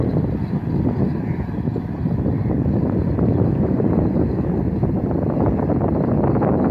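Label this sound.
truck engine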